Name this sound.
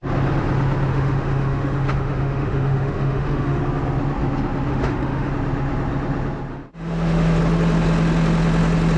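backhoe engine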